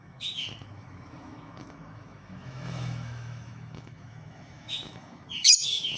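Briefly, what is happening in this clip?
Masked lovebird (blue mutation) giving sharp, high chirps.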